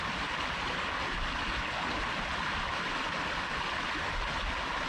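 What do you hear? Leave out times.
Stream water flowing in a steady rush.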